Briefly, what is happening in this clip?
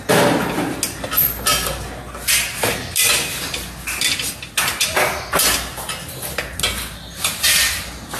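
Handling and fitting the cover plate of an MCB distribution board: irregular knocks, clicks and scraping, with a few louder rattling handling noises, as the plate is set in place and screwed down.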